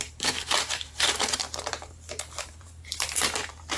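Small plastic zip-lock bags of metal findings crinkling as they are handled, in irregular short bursts, the loudest a little over three seconds in.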